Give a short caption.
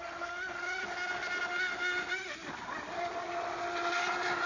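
High-pitched whine of a Miss Geico V2 RC catamaran's TP4050 brushless electric motor, run by a Castle Mamba Monster ESC on 4S lipo, as the boat runs laps at full speed.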